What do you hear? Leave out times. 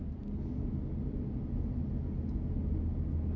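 Steady low rumble and hum of a moving vehicle, heard from inside it.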